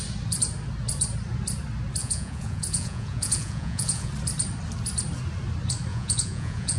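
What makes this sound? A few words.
squirrel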